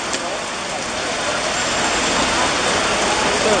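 Steady hiss of open-air ambience at a football pitch, with faint distant voices calling out, growing more distinct near the end.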